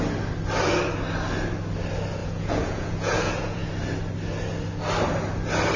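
A person breathing hard from exertion, with heavy breaths in and out coming in pairs about every two seconds, over a steady low hum.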